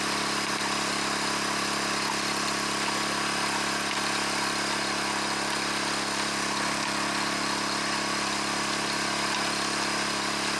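Small engine of a backpack-mounted water pump running steadily, forcing water down a probe pipe pushed into the creek gravel to blow out a pocket for planting salmon eggs. A few faint ticks sound over the steady hum.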